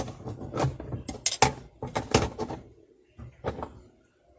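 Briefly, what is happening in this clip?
2012 Honda CR-V passenger-side power window switch clicked over and over.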